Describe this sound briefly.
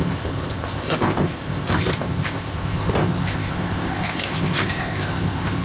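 A cardboard box and a folded paper instruction leaflet being handled and opened out: a few sharp clicks and rustles.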